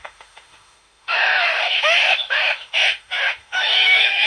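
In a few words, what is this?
toy cat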